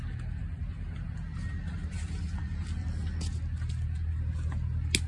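Steady low machine drone, like an engine running, with faint scattered clicks of the cows' hooves as they walk along the alley and one sharper click near the end.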